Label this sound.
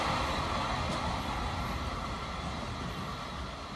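freight train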